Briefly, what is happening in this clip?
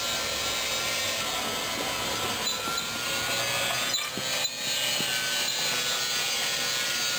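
Homemade battery-electric garden tractor working over a dirt mound: a wavering electric drive whine under rattling and scraping noise, with a few knocks.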